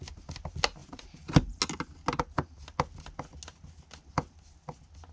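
Irregular small clicks and taps of a screwdriver working a screw into an outdoor outlet cover, with a louder knock about one and a half seconds in.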